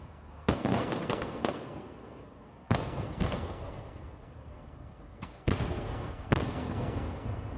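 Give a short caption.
Fireworks display: a dense, rapid barrage of aerial shell bursts and bangs.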